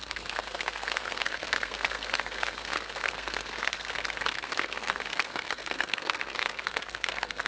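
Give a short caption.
Audience applauding.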